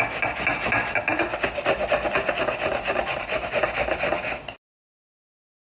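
Half a red onion being grated fine on a flat metal hand grater: rapid, even strokes, about five a second, that stop suddenly about four and a half seconds in.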